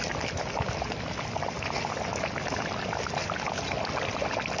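Crab curry in coconut milk bubbling at a boil in a metal pot, a dense run of small irregular pops.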